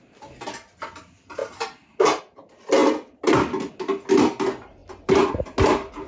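Hard plastic objects clattering and knocking against each other and a tabletop as small toy capsules and a plastic box are handled: irregular knocks that grow louder and more frequent, with two hard hits about three and a half and five and a half seconds in.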